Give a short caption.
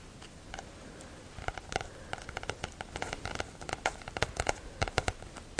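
Long acrylic fingernails tapping and scratching quickly on the paper cover of a gold leaf booklet held close to the microphone.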